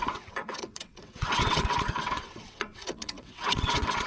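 Tecumseh Snow King snowblower engine being pull-started on its recoil starter. The engine turns over in three surges about two seconds apart, each lasting about a second, and does not fire because it has not been primed.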